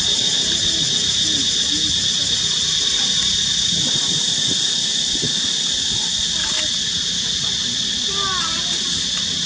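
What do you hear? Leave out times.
Steady high-pitched drone of an insect chorus, with a few faint short chirps and several sharp ticks.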